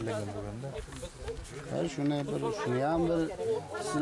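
Men's voices talking in conversation.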